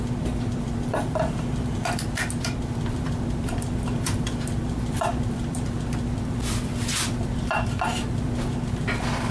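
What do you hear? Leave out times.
Irwin Quick-Grip bar clamps being handled and tightened onto a board on a workbench: irregular clicks and clacks from the trigger grips, with knocks of clamp and wood on the bench, over a steady low hum.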